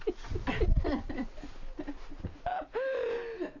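A man laughing in short bursts, with rustling as he moves about a second in. Near the end comes a long drawn-out groan as he heaves himself up off the floor.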